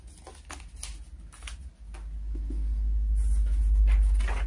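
Hands handling folded paper and brushing the tabletop: scattered light paper rustles and taps. A low rumble comes in about one and a half seconds in and builds to become the loudest sound.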